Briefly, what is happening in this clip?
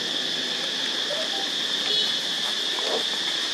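Steady, high-pitched drone of insects.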